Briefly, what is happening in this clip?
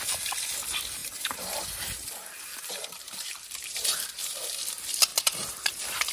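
A jet of water from a hose pipe hissing and spattering against a dirty motorcycle's rear wheel, swingarm and shock absorber.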